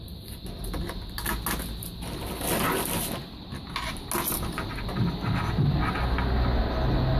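Small clicks, taps and a brief scrape as wires, a utility knife and heat-shrink tubing are handled on a workbench, with a low hum in the second half.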